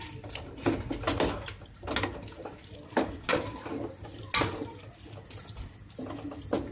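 A spoon stirring chopped tomatoes, onions and peppers sautéing in oil in a large metal pot, knocking and scraping against the pot at irregular intervals over a low sizzle.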